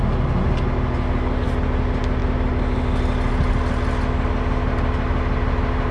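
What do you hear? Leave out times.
Heavy wrecker's engine idling steadily.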